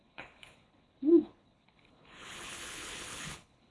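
A vaper takes a draw through an Oumier VLS rebuildable dripping atomizer fired at 65 watts: a steady airflow hiss lasting about a second and a half, starting just past halfway. Before it come a couple of faint clicks and a brief low tone.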